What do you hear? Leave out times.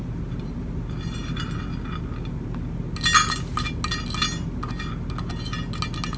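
Small stainless steel food bowl clinking and scraping as it is handled.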